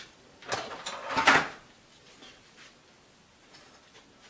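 Kitchen handling noise from a foil-lined metal sheet pan as a meat thermometer is pulled out of a baked stuffed chicken breast: two short rustling, scraping bursts about a second in, the second the louder.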